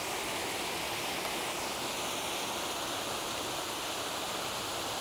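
Steady rush of falling water from a mini golf course's waterfall, starting abruptly just after the start.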